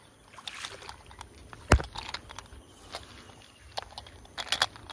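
Scattered rustling and scraping as a gloved hand works through grass. A single sharp knock about two seconds in is the loudest sound.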